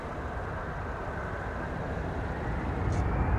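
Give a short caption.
Boeing 737-400's CFM56 turbofan engines spooling up for takeoff.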